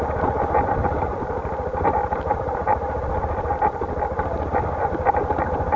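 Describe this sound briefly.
Motorcycle engine running steadily while the bike rides a rough dirt lane, picked up close by a camera stuck to the bike's side cover, with frequent small knocks and rattles over it.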